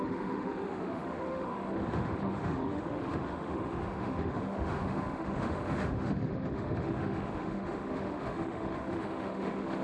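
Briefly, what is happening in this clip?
Zillertal Railway steam train running along the narrow-gauge track, heard through an open carriage window, with the wheels clattering over the rails.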